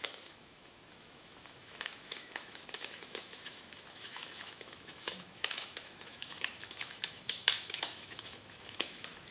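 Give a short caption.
Sheet of kami origami paper crinkling and crackling as hands fold and shape it, with many irregular sharp clicks as creases are pressed in.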